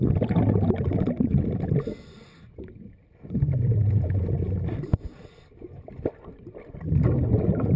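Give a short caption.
Underwater breathing of a diver.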